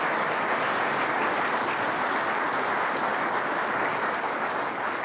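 Audience applauding: a dense, steady sound of many hands clapping.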